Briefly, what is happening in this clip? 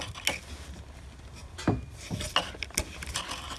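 Scattered small clicks, rubbing and scraping as a thin wire and plastic parts are worked around an ignition coil and its connector.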